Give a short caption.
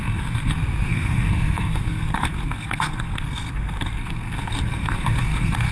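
Airflow rushing past a GoPro in its housing on the wing of a ParkZone Radian RC glider in flight.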